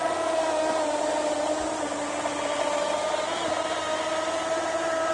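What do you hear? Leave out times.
Radio-controlled speedboat running at speed.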